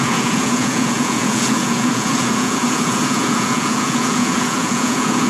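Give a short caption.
Electric soybean milk grinder running steadily, its motor humming as it grinds soaked soybeans while water is poured in, with liquid rushing through.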